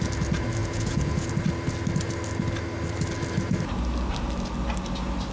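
Metal spoon spreading and patting spicy tuna onto rice over kimchi leaves on a wooden cutting board: soft, irregular taps and scrapes that stop about three and a half seconds in.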